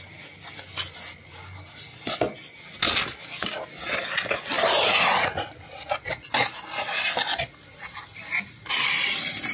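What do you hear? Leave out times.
Hard objects clinking and clattering as they are handled.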